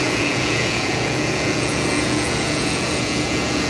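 Daikin VRV outdoor air-conditioning unit running: a steady rush of fan air with a low, even hum.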